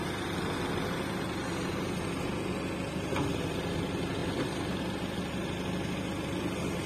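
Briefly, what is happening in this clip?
Diesel engine of a backhoe loader running steadily while it digs, with a few brief knocks.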